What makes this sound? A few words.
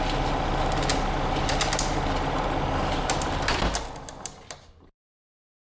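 background hum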